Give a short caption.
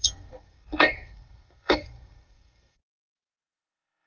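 Sharp, irregular clinks and clacks of a wrench on the bolts of a stopped John Deere 5060E tractor engine's cooling parts, several in quick succession.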